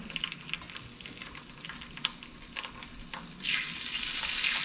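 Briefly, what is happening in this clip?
Steelhead trout fillets sizzling skin-side down in hot vegetable oil in a nonstick frying pan.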